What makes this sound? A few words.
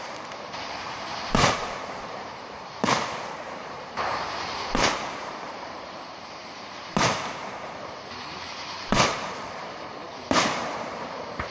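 fireworks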